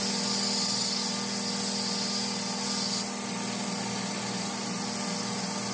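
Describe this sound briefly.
Belt grinder running with a steady hiss and a low motor hum, with slight swells now and then.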